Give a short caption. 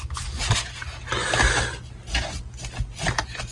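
Bone folder rubbing along the folds of white card stock, a faint dry scraping in several short strokes, with light rustling and ticking of the card as it is handled.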